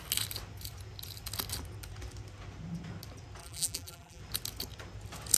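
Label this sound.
eggshell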